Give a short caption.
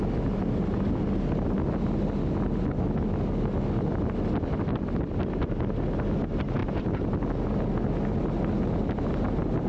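Polaris RZR side-by-side's engine running at a steady pace while driving, with wind noise on the microphone.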